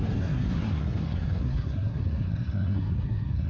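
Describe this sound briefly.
Airliner's jet engines at takeoff power, a steady rumble, with wind buffeting the microphone.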